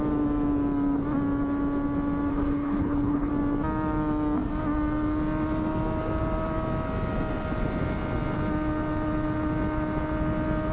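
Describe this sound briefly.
Sport bike engine and exhaust running at a steady cruise.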